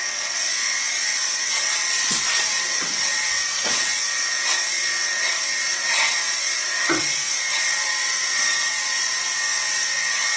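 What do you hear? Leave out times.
Electric dog grooming clippers running steadily with a high whine as they shave a bichon frise's coat, with scattered light clicks.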